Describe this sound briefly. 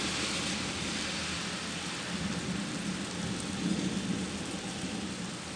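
Rain falling steadily in a thunderstorm.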